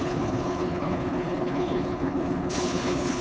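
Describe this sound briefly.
JR 115-series electric train standing at the platform with a steady hum.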